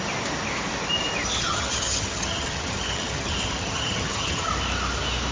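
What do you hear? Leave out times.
Forest ambience: a steady insect hiss with scattered short bird calls. A few soft clicks and rustles from bark fibre and the drop spindle being handled.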